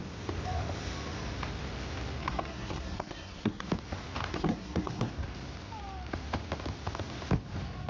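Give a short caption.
Fireworks bursting overhead.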